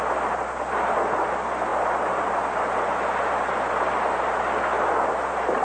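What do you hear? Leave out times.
Boat under way at sea.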